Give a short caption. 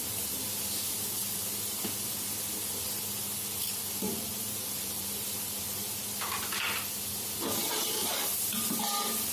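Onion and ginger-garlic paste frying in oil and ghee in a pan, with a steady sizzle.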